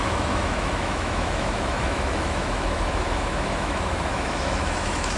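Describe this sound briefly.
HST (InterCity 125) Class 43 diesel power car moving slowly round a curve, its engine and the wheels on the rails making a steady rumble.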